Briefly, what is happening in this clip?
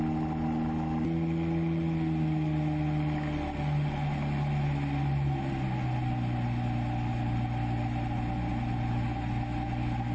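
Engine and pusher propeller of an AirBorne ultralight trike droning steadily in flight.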